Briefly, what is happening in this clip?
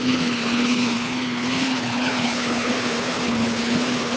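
Modified diesel pickup truck pulling a sled at full throttle. The engine holds a steady, slightly wavering pitch.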